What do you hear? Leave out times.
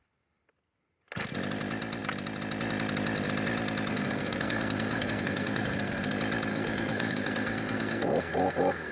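Two-stroke engine of a Chinese 'China 3800' chainsaw being pull-started warm, without choke.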